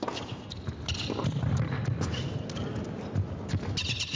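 A tennis ball bouncing on the court, with scattered knocks and a low crowd murmur between points.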